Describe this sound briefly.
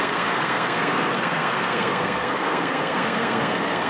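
American Flyer S-gauge model trains running on the layout: a steady whir of the motor and wheels rolling on the track.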